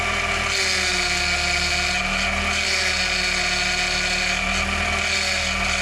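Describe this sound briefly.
Fifth-generation Honda Prelude's power steering pump whining over the running engine, with air in the power steering system while it is being bled.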